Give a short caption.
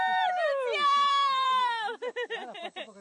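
Two high voices shrieking together in long, held cries.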